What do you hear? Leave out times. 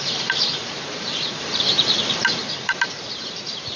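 Serrated kitchen knife chopping on a wooden cutting board, first through garlic cloves and later through an onion, each stroke a sharp tap of the blade on the board.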